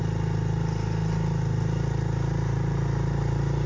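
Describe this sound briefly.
Small vehicle's engine running steadily at low revs while driving slowly, with slight changes in pitch.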